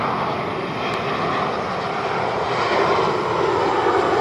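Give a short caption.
Boeing 737-900ER on final approach flying past, its CFM56-7B turbofan engines building to a loud rush with a whine that falls in pitch as it passes.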